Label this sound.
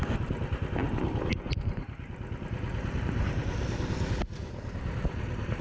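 motorcycle exhaust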